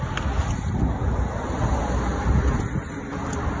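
Steady low rumble of background noise, with a few faint clicks.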